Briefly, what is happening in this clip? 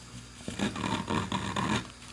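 Rotary tool with a small cutting bit grinding into a briar pipe bowl to texture it, pressed hard in short, uneven passes.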